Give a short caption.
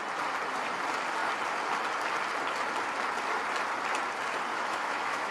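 A large audience applauding steadily, a dense, even mass of many hands clapping.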